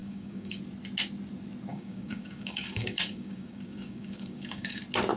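Dry bar soap being cut with a blade: two sharp, crisp snaps as pieces break off, the first about a second in and the second about two seconds later, then a short run of crackly scraping as flakes are cut away near the end.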